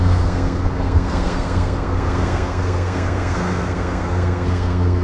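A steady low engine hum, with wind noise on the microphone.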